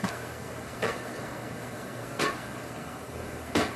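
Four brief, sharp knocks or taps, spaced irregularly about a second apart, over a faint steady low hum.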